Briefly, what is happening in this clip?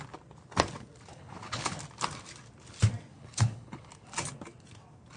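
Foil-wrapped trading-card packs crinkling and rustling in irregular bursts as they are pulled out of a hobby box and stacked.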